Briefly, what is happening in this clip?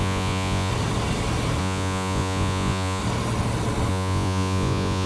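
Cessna 172's piston engine and two-blade propeller droning steadily in flight, heard from inside the cabin: a strong low hum with a faint steady whine above it.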